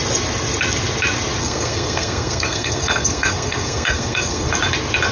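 Garlic sautéing in hot oil in a large stainless steel pot: a steady sizzle with about a dozen scattered sharp ticks and pops.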